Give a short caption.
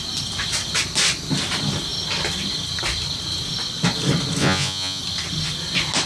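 Steady high-pitched insect chorus, with a scattering of light clicks and knocks from objects being handled.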